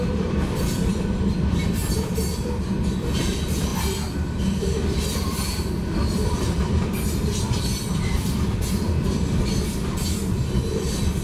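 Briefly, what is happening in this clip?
Freight train of covered hopper cars rolling steadily past: a continuous rumble of steel wheels on rail, with frequent clicks and clacks as the wheels pass over the track.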